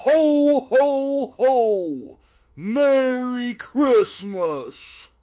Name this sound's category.
Speech > Solo speech